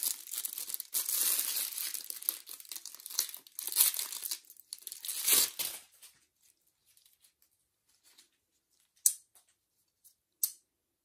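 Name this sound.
plastic bag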